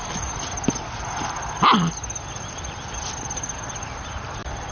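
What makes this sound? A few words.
dog bark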